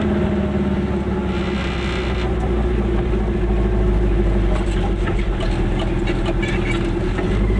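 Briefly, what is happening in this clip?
Goggomobil microcar's small two-stroke twin engine running as the car drives along, its pitch sinking and rising with engine speed.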